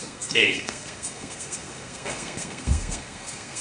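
Felt-tip marker writing on flip-chart paper: faint short scratching strokes as a word is finished. A brief faint voice sounds about half a second in, and a low thump near three seconds.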